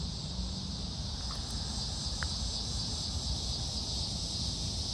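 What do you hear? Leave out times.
Steady insect chorus, a continuous high buzz, over a low steady rumble, with a couple of faint clicks.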